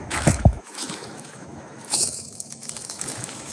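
Footsteps on dry fallen leaves and grass: a few soft rustles and crunches, the louder ones about half a second and two seconds in.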